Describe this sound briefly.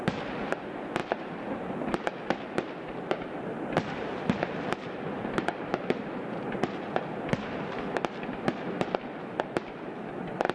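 Fireworks display: aerial shells bursting one after another, a steady run of sharp bangs and crackles over a continuous rumble.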